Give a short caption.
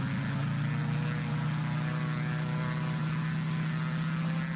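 250 cc five-cylinder Moki radial engine of a large-scale RC Boeing Stearman model running on the ground.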